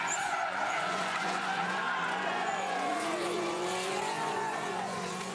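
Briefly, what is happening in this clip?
Two drift cars sliding in tandem, their engines revving up and down over squealing tyres.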